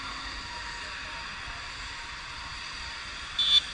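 Steady hiss of road traffic, with a short, sharper sound near the end.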